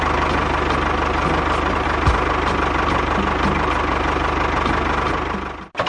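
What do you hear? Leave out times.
Tractor engine running steadily with a fast, even knocking beat.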